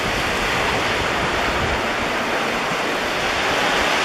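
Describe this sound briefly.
Small waves washing onto the shore, a steady hiss that swells in surges.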